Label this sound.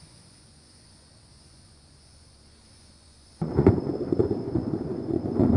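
thunder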